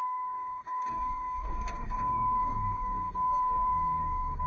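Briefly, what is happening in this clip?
Keys clicking and jingling at the ignition.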